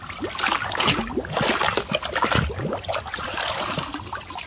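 Shallow stream water splashing and gurgling as a plastic toy cement-mixer truck is lifted out of it by hand, water sloshing in its drum and running off it.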